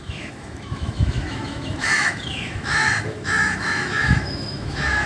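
Crows cawing: several harsh caws in a row through the second half.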